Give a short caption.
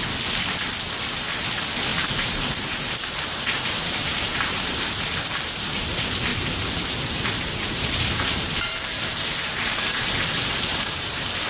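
Steady rain falling on the ground.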